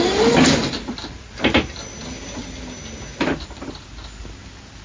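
Electric drive motor of a home-built Toylander ride-on car, run by a custom motor controller under radio throttle, whining up and back down in pitch, with a fainter second whine a little later. Sharp clunks come about half a second in, near two seconds and near three and a half seconds.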